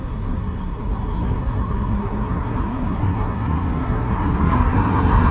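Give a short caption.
Street traffic.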